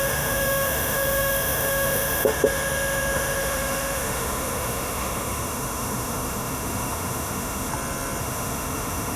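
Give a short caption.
Ultrasonic cleaner bath running with a steady electrical hum carrying several pitched tones.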